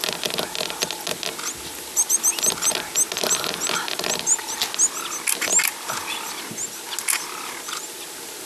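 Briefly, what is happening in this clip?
A leopard cub's short, high squeaky calls.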